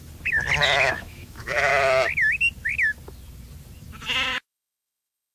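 Sheep bleating three times, with short high rising-and-falling whistles between the first two bleats and after the second. The sound cuts off suddenly near the end.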